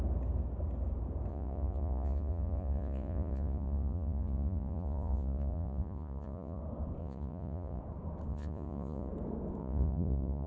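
Wind buffeting the camera's microphone, a heavy low rumble that eases a little past the middle and surges briefly near the end, with scattered small clicks and taps.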